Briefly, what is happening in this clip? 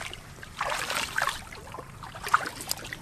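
Bare feet wading through shallow muddy water, with irregular splashes and sloshing as the legs push through it.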